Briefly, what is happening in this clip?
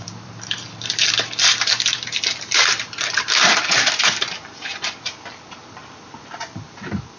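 A sealed box and pack of football trading cards being opened by hand: irregular tearing and crinkling of cardboard and plastic wrapper, with sharp crackles and rustling as the cards are pulled out.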